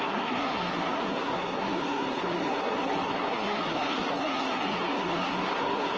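Freight train of tank wagons rolling past at speed, a steady, unbroken noise of wheels running on the rails.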